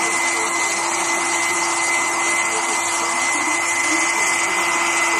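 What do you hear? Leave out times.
Hand-held blow dryer running steadily.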